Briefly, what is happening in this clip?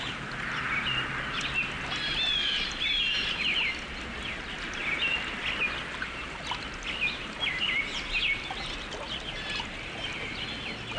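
Songbirds singing and calling, many short chirps and trills overlapping continuously, over a steady faint hiss.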